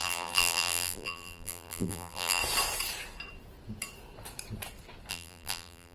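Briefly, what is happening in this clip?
Chopsticks clicking and scraping against a ceramic bowl as rice is shovelled in, with close chewing and slurping.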